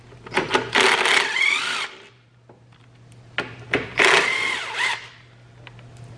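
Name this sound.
cordless drill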